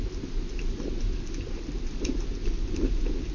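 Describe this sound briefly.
Underwater sea ambience: a steady low rumble with many scattered crackling clicks and ticks.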